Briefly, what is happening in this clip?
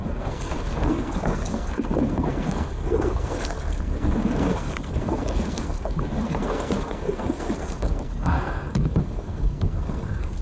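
Water sloshing and splashing against a kayak, with wind buffeting the microphone.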